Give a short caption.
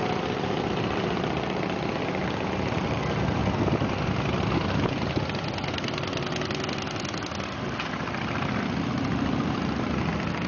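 A long column of motorcycles riding past, many engines droning together, the sound swelling and easing as groups of bikes go by.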